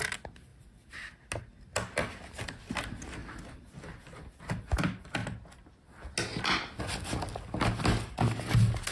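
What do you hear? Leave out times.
Irregular clicks, taps and knocks from hands and a screwdriver working on a gaming laptop's bottom case and shifting the laptop about on a desk.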